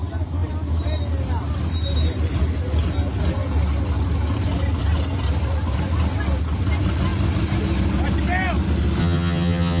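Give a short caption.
Loud, steady low rumble of race-car engines running nearby, with people talking and calling out over it.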